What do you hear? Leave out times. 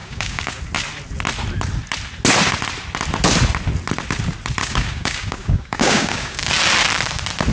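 Firecrackers and fireworks banging in quick, irregular succession.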